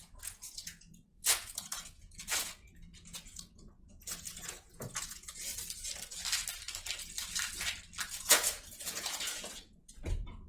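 A pack of trading cards being torn open and its wrapper crinkled: sharp crackles, then a longer stretch of continuous crinkling with one loud snap, followed by two dull low thumps near the end.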